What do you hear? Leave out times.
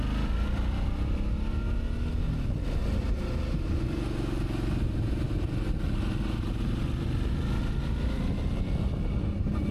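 Suzuki DL650 V-Strom's V-twin engine running under way, its note rising and falling as the rider opens and eases the throttle, over a steady rush of wind and road noise.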